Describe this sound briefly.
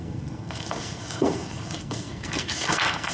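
Pages of a hardcover book being turned and handled: a few soft paper rustles and light taps.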